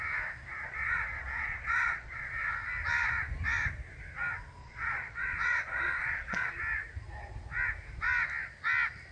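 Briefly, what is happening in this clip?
A flock of crows cawing over and over, many short harsh calls overlapping into a steady chorus with a few brief lulls.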